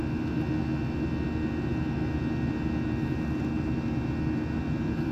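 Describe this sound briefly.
Boeing 737-800's CFM56-7B turbofan engine running steadily during the climb after takeoff, heard inside the cabin: an even rushing noise with several steady humming tones over it.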